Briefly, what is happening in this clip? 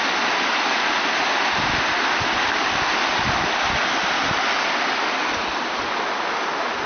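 Shallow river running over rocks in small rapids.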